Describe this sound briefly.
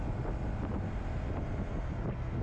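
Honda Grom's small single-cylinder engine and tyres running at about 30 to 40 mph on the road, buried under steady wind rush buffeting the microphone.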